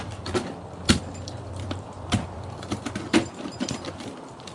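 Ice tools and crampons striking the ice of a frozen waterfall during a climb: a string of sharp hits at uneven intervals, the loudest about a second in.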